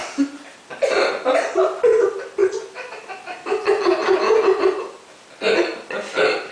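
A person's high-pitched voice, laughing and chuckling, with a short pause about two-thirds of the way through.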